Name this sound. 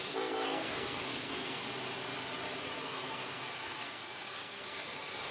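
freight train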